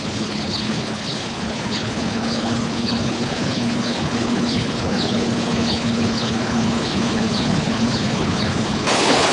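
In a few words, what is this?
birds and water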